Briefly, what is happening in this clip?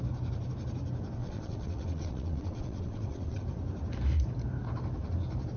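Green Mondo Llama colored pencil scratching softly on coloring-book paper as it shades a leaf, over a steady low hum.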